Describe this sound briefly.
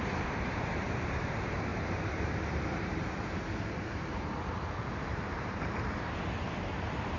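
Steady traffic noise from a busy multi-lane highway, with an even rush of tyres and engines and no single vehicle standing out.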